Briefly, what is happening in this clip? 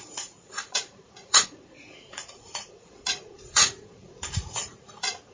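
Pen and metal ruler on a cutting mat: scattered light clicks and taps as the ruler is set down and shifted and pen lines are ruled, with a few soft thumps.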